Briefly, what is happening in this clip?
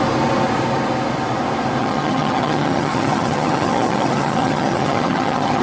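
A handheld gas torch burns with a steady hiss as it heats a forged steel hook for straightening.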